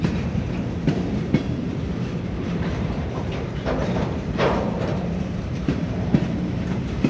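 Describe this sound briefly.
Freight cars rolling past at speed.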